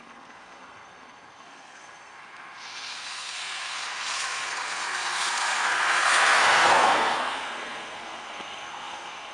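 A car passing on a wet road: the tyre hiss on the wet surface swells, is loudest about six and a half seconds in, and fades away again, over a quieter steady hiss of rain and traffic.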